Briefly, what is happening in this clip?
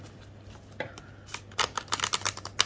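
Matte-finish Wisdom of the Divine Feminine oracle cards being shuffled by hand on a cloth-covered table.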